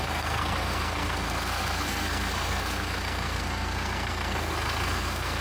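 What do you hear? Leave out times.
Kubota compact tractor's diesel engine running steadily as the tractor backs its loader away.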